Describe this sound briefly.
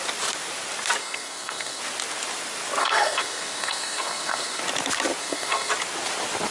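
Irregular clicks, knocks and rustling as hands work inside a wooden trap box on a tree, freeing a caught marten from the trap.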